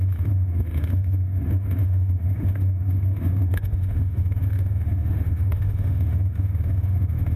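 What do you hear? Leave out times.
Loud, steady low rumble of wind and ride vibration picked up by a seat-post-mounted GoPro Hero 2 in its housing while the bicycle rolls along.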